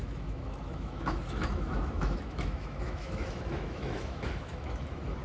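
City street traffic with the low rumble of trams and passing vehicles, and a few sharp clicks about one and a half seconds in.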